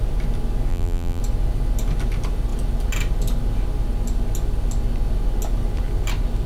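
Scattered clicks of computer keyboard keys and a mouse, a few taps at a time, over a steady low hum.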